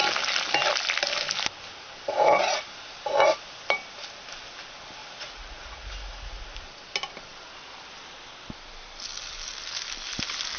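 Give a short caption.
Food sizzling in oil in a pan while being stirred, with scraping strokes of the spoon.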